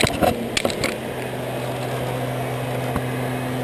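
Sharp metallic clicks of zipline gear in the first second, then a steady low hum from about a second in: a trolley pulley running along the steel zip cable.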